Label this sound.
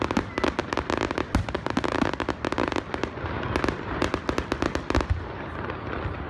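fireworks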